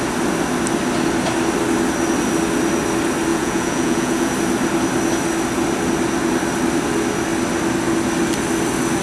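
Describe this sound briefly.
Electric commuter trains standing at a station, giving a steady electrical hum with a faint high whine.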